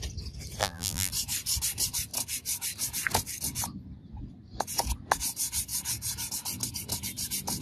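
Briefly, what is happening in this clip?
Hand file scraping across the steel saddle of a hydraulic jack held in a vise, in rapid, even back-and-forth strokes.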